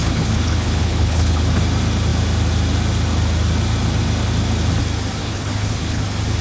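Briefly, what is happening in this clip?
Car engine idling steadily in the open engine bay with the air conditioning on maximum cooling.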